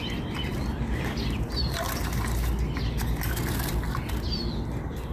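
Common starling caught in a wooden trap cage, fluttering its wings in a couple of brief bursts, about two seconds in and again near four seconds, with a few faint bird chirps.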